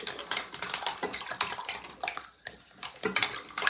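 A hand splashing and stirring shallow water in a sink among plastic markers: a run of small irregular splashes and light clicks.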